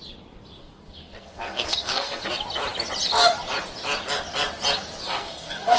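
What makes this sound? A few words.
flamingo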